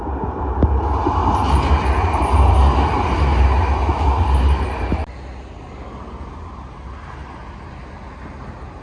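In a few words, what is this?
tram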